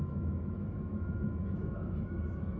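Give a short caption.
Tatra KT4D articulated tram heard from inside while riding, a steady rumble of wheels on rails with a thin high whine running over it.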